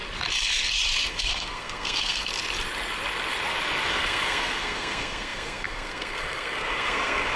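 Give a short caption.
Surf breaking and washing up a pebble beach in swells, with wind buffeting the microphone. One sharp click.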